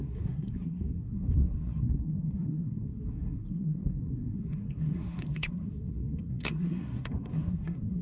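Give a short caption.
Steady low motor hum, with a few sharp clicks and taps scattered through it.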